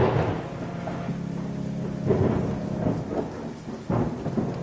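Thunderstorm: steady rain with rumbles of thunder that swell three times, about a quarter second in, a little after two seconds and near four seconds.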